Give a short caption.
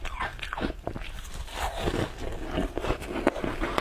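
Frozen shaved ice topped with passion fruit pulp being bitten and chewed: a continuous run of many quick, crisp crunches and cracks.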